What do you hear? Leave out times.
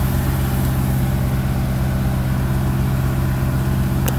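Kubota compact tractor's diesel engine running steadily as it tows a stuck vehicle on a rope, heard from close behind.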